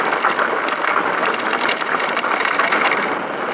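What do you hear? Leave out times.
Electric mountain bike riding fast down a dirt trail: a steady crunch and rattle of tyres over dirt and gravel, with sharp clicks and knocks from bumps through the frame and suspension.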